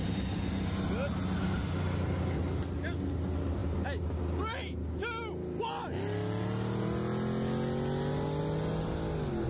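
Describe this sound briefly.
A 2022 Dodge Challenger SRT Hellcat's supercharged 6.2-litre HEMI V8 heard from inside the cabin, pulling hard under full throttle.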